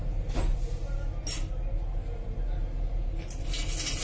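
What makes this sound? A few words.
water tap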